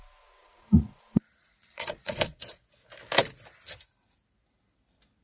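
Two dull thumps, then a run of quick metallic clinks for about two seconds: a bunch of car keys jangling as the key is put into the ignition and turned on.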